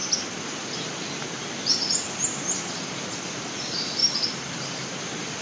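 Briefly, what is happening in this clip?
Rainforest ambience: a steady high insect drone under short bird chirps scattered throughout.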